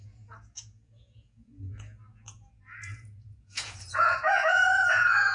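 A rooster crowing once, a single drawn-out pitched call lasting about a second and a half, starting about three and a half seconds in. Faint scattered clicks come before it.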